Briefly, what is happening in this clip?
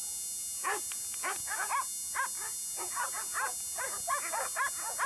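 A dog whining and yipping: many short, high calls that rise and fall in pitch, coming in irregular bunches.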